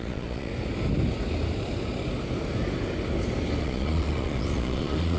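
Steady low rumble of motor vehicles running at a bus terminal, with a brief swell about a second in.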